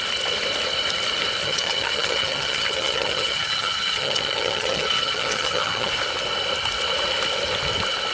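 Thick chicken curry simmering and bubbling in a clay pot, with a steady high whine running through it.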